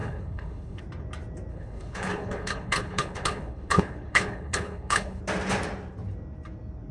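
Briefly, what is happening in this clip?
Hand come-along cable puller (a Steel Core 4-ton cable winch) clicking in runs of sharp, quick clicks as its cable is drawn out with the release trigger held. There are three main runs.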